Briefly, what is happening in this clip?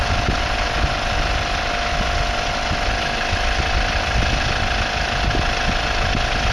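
Twin 12V air compressors running steadily with an even drone, pumping up a Karsten 350 inflatable tent's air beams.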